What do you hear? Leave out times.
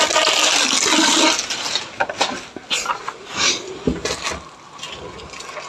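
Plastic packaging crinkling and rustling in irregular bursts as vacuum cleaner parts and attachments are handled.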